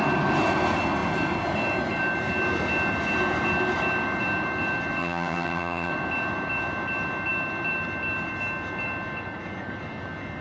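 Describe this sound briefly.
Tank cars of a freight train rolling past on steel rails, with thin high wheel squeal over the rumble of the wheels. The sound stays loud for about half the time.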